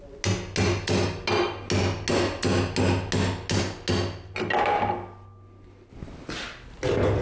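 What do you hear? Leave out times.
A rapid run of about fourteen hammer blows on a steel chisel wedged in a bench-vice-held clamp, driving it in to open out the bent jaw. After a short pause, an Elliott 10M metal shaper starts running with a steady hum.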